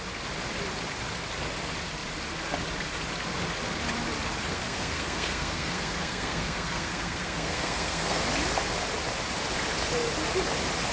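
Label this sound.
water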